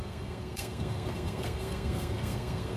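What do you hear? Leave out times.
Kitchen handling sounds.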